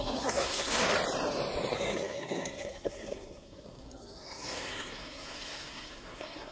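Wind buffeting the microphone: a rough, steady hiss and rumble that swells to its loudest about half a second in, then settles.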